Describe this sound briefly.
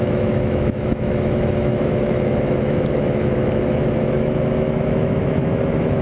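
Tandem paramotor trike's engine and propeller droning steadily in flight.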